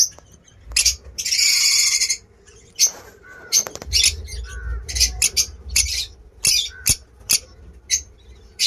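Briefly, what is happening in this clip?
Masked lovebirds calling.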